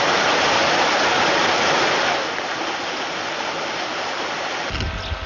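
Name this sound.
stream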